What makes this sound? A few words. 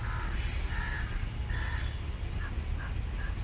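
crow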